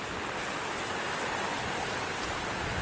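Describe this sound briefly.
Heavy rain falling steadily, a constant even hiss of rain on the terrace and roofs.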